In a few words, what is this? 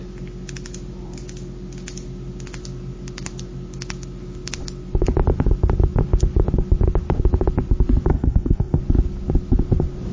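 tapping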